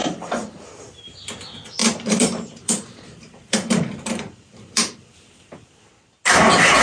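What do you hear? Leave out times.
A 1960s Lamborghini crawler tractor's engine being started.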